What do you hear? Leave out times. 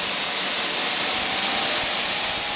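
Homemade gas turbine jet engine running loud on its test stand.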